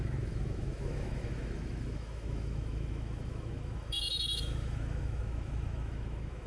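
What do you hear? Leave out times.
Motorbike ride through city traffic: a steady low engine and road rumble.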